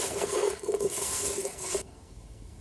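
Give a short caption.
Salted, sliced bitter melon being kneaded and squeezed by hand in an aluminium pot to draw out its juice: wet crunching and squishing with small knocks against the pot and a faint ringing from the metal.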